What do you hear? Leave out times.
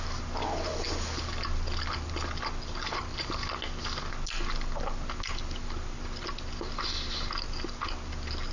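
A person chewing a mouthful of veggie burger: a textured vegetable protein patty in barbecue sauce on a soft bun. Soft, irregular wet mouth clicks go on throughout, over a steady low hum.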